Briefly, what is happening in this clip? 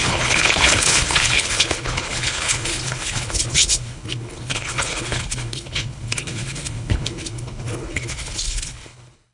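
Hands crumbling a pressed block of glittered gym chalk and crushing and rubbing the loose chalk powder with rose petals: dense crunching and crackling, played at double speed.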